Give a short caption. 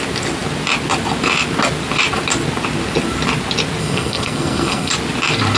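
A person chewing a big mouthful of kimbap, the Korean seaweed-wrapped rice roll. The chewing is faint, with irregular small wet clicks and smacks of the mouth.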